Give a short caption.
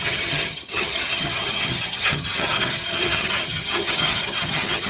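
Hand-cranked metal coffee mill grinding roasted coffee beans: a steady crunching, scraping grind as the crank turns, broken by a few brief pauses.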